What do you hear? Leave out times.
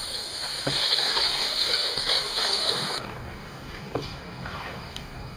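Kayak paddling on calm water: uneven water noise from the paddle, with a few sharp knocks of the paddle against the hull. Over it, a high steady insect buzz from the trees swells and fades several times.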